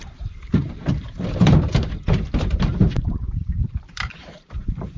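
Irregular knocks and thuds on a small boat's deck and hull, the loudest a heavy thump about one and a half seconds in.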